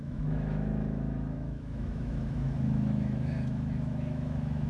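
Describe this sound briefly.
Coyote V8 of a 2016 six-speed Ford Mustang, heard from inside the cabin while driving. It drones steadily at moderate revs and rises and falls in pitch a few times as it pulls and shifts.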